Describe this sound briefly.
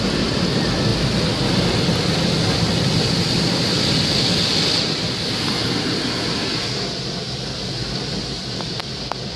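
Automatic car wash heard from inside the car's cabin: rotating brushes scrubbing and water spraying against the windscreen and body make a loud, steady rushing noise.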